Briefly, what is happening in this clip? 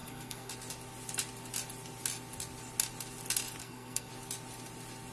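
Light, irregular clicks of a crochet hook against a knitting needle as stitches are bound off one by one, over a steady hum in the background.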